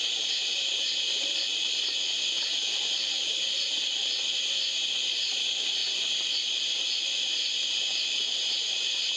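Steady chorus of night insects: a dense, high-pitched buzzing with a faint regular pulsing.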